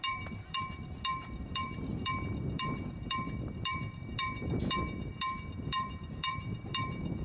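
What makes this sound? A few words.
crossing bell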